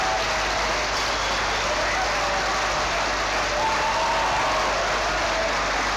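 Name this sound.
audience applause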